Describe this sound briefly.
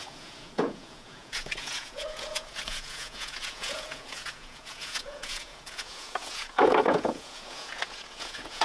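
Potatoes being sorted by hand and tossed into wooden slatted crates, knocking against the wood and each other.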